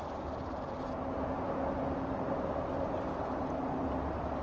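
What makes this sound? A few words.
engine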